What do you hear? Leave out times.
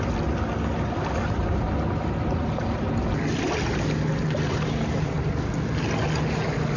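Steady low drone of a motorboat engine running out on the lake, with wind rumbling on the microphone.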